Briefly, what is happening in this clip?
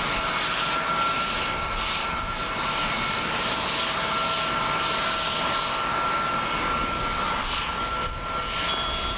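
Boeing 777-281 jet airliner on the apron during pushback: a steady high jet whine over a loud rushing noise.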